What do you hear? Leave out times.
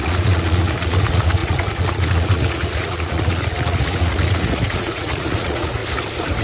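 Small fountain jets splashing steadily into a shallow pool.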